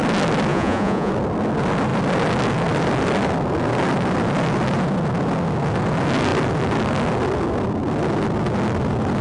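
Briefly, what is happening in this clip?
Twin Pratt & Whitney F119 turbofan engines of an F-22 Raptor in flight overhead.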